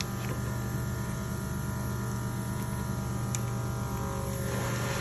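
Small airbrush compressor humming steadily, with a couple of faint clicks; near the end the airbrush opens and a steady hiss of spraying air comes in.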